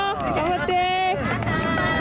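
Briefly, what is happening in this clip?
A voice making an announcement over a public-address loudspeaker, in several phrases, with the footsteps of runners jogging past.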